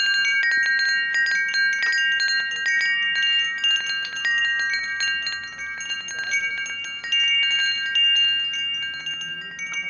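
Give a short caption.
Wind chimes ringing: several chime tones sound and overlap continuously.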